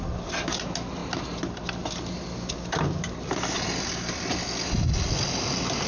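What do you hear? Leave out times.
Light plastic clicks and knocks as a filament spool is handled and seated on a Bambu Lab AMS lite.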